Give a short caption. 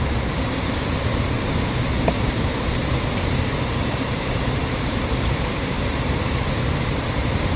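Steady outdoor background rumble and hiss with faint, repeated high insect chirps scattered through it, and a few soft isolated clicks.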